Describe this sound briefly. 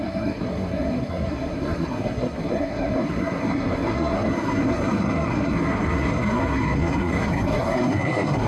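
Deutsche Bahn ICE 1 (class 401) high-speed train rolling in along the platform.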